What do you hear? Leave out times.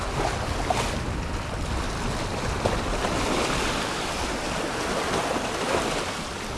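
Small waves washing and splashing against granite jetty rocks, with wind rumbling on the microphone.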